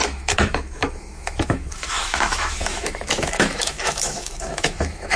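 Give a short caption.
Flat-headed screwdriver and fingers prying taped-on infrared sensor strips off the plastic housing of a Neakasa M1 smart litter box: irregular plastic clicks, knocks and scraping throughout.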